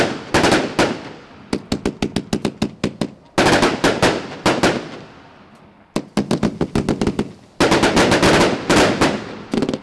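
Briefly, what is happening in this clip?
Royal Fireworks 'Ano's Big Box' multi-shot firework cake firing. A few dense bursts of shots open it.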